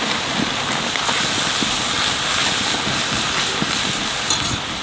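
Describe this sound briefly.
Shredded cabbage frying in a steel wok over a wood fire: a steady sizzle with scattered clicks.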